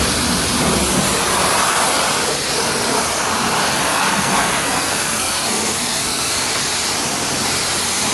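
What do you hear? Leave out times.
Self-serve car-wash high-pressure wand spraying water onto a car's bodywork: a continuous hiss that swells and eases as the spray moves over the panels.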